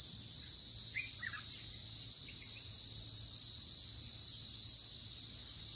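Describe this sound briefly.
Steady high-pitched insect chorus ringing without a break.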